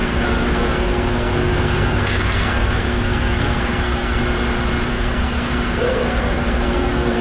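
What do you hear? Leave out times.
Steady low mechanical hum of a gym room.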